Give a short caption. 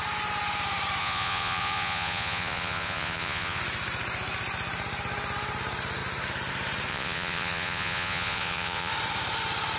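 Engine of a two-wheel hand tractor converted into a brush mower, running steadily under load as its blade cuts through dense brush and saplings.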